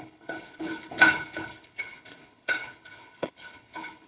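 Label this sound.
spatula on pan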